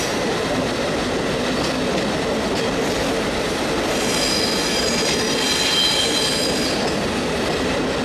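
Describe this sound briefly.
A train running on rails, heard from an open window of the moving train: a steady low hum with wheel-on-rail clatter.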